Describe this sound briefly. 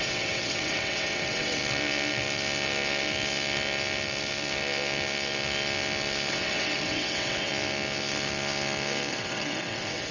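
AC TIG welding arc on aluminium buzzing steadily, with a hiss over the buzz.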